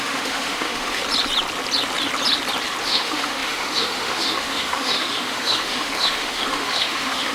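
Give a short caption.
Steady trickling of running water.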